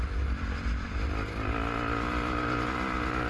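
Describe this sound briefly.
Quad (ATV) engine running under throttle while being ridden.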